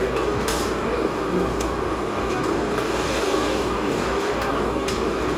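Scattered clinks and clatter of plates and cutlery at a dining table, over a steady room hum.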